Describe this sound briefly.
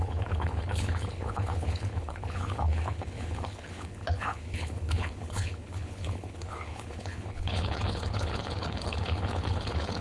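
Tteokbokki in thick chilli sauce bubbling in a pot over a steady low hum, with a wooden spoon stirring and now and then knocking against the pot.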